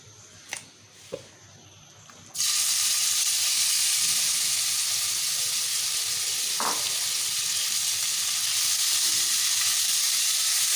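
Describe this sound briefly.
Boneless chicken pieces frying in hot oil in a nonstick pan.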